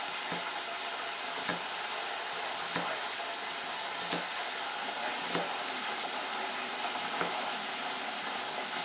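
Kitchen knife cutting through onion onto a wooden cutting board, a sharp knock about every second and a quarter, over a steady hiss of mushrooms deep-frying in oil.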